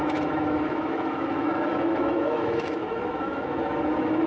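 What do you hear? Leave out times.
A heavy wheel loader's diesel engine working hard as it pushes a granite block off a quarry bench.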